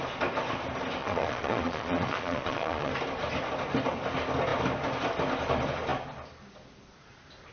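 Miele W1 front-loading washing machine's drum turning, with wet laundry tumbling and dropping inside it. The drum stops about five and a half seconds in, and the sound falls away to a faint background.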